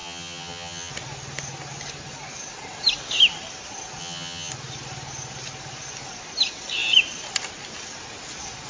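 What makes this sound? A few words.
bird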